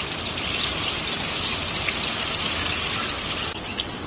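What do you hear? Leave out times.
Water running down a copper cup rain chain, splashing and trickling from cup to cup in a steady spatter that shifts in strength a few times.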